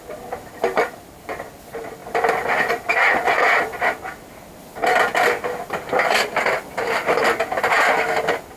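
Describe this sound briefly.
Panels of a Tentipi Hekla 7 folding steel firebox clanking and scraping against each other as they are folded flat and set back up by hand, with irregular sharp metal knocks and stretches of sliding and rubbing between them.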